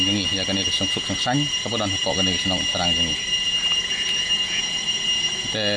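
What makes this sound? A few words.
speech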